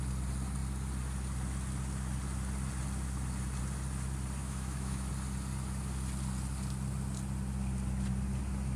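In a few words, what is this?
boat engine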